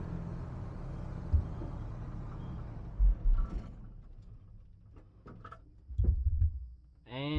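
Engine of a self-propelled automatic bale wagon, heard from inside its cab, running and fading, then cutting out abruptly about three and a half seconds in, followed by a few knocks. The engine is stalling from a fault that is not yet fixed, even after the fuel system was flushed and primed.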